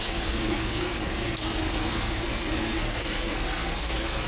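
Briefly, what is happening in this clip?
Steady indoor background noise: an even hiss over a low hum, with a few faint clicks.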